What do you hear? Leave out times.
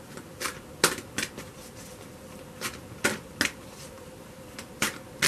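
A tarot deck being shuffled by hand, with packets of cards dropped from one hand onto the other.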